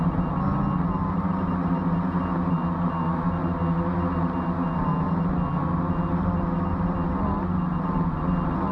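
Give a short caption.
Drone's motors and propellers buzzing loudly and steadily, heard close up through the onboard camera's microphone, the pitch wavering a little as the drone manoeuvres.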